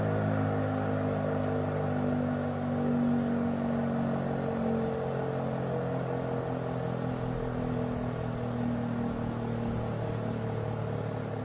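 ACA P-15 rotating outdoor warning siren sounding a steady tone that slowly grows fainter.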